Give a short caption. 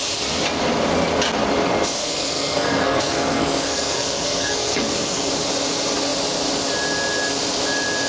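Loud, dense metalworking-shop noise around a press forming dished steel tank heads.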